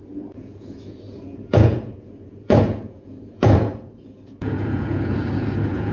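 A metal loaf tin full of cake batter banged down on the counter three times, about a second apart, to settle the batter and knock out air bubbles. About a second later a steady hum starts, the sound of the oven running.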